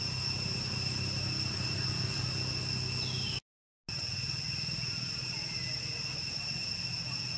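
A steady high-pitched insect drone over a low hum, unbroken except for a half-second gap where the sound cuts out completely just after the middle.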